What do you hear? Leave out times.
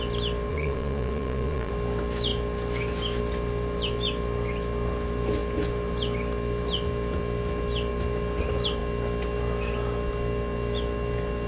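17-day-old Barred Rock chicks peeping: short, high cheeps scattered all through, a few in quick pairs, over a steady hum.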